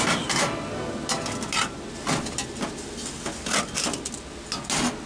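Stainless steel steamer pot and its perforated insert clanking and rattling as they are handled, a string of irregular metal knocks and clicks with the loudest one right at the start.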